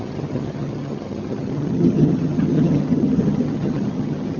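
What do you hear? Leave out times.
Steady rain with thunder.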